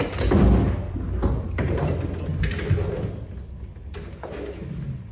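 Thumps and knocks of a refrigerator door and of a person moving inside the empty fridge cabinet, with one loud thump about half a second in and lighter knocks after it.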